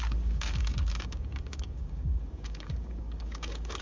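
Plastic candy bag crinkling and tearing as it is pulled open with teeth and fingers: a run of irregular crackles, thinning out in the middle and picking up again near the end, over a low steady rumble.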